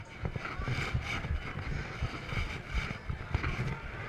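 Irregular low rumbling and rubbing from a body-worn action camera jostled as its wearer walks, with faint background chatter.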